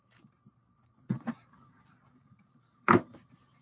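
A few soft knocks as a cardboard box is set down on a tabletop, the loudest about three seconds in, over a faint steady high hum.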